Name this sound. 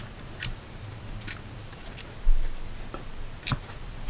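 ratchet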